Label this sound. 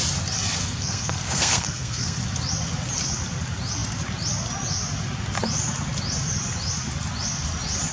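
animal chirp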